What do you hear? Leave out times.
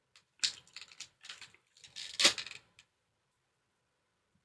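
Stiff clear plastic toy packaging crackling and clicking in scattered bursts as it is handled and pried at.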